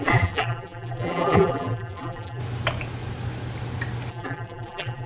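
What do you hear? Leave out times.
Glass clamp-lid pickle jars handled on a counter: a few sharp glass clinks and clacks as the lids are closed over pickles in brine, over a low steady hum.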